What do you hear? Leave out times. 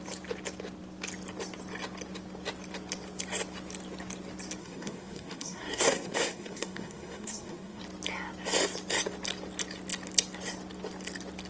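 Close-up eating sounds: chewing and biting soft food, a steamed bun and stir-fried tomato and egg, with many short irregular wet clicks and smacks of the mouth. A faint steady low hum runs underneath.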